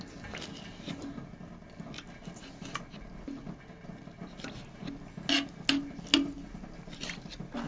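Fillet knife working on a redear sunfish fillet on a cutting board, cutting out the centerline bones: scattered light taps and clicks with soft wet sounds, and three sharper clicks in quick succession about two-thirds through.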